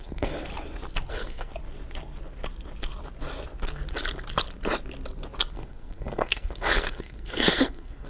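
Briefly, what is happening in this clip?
Close-miked eating: biting into and chewing a braised deboned pork knuckle, a dense run of sharp, irregular clicks.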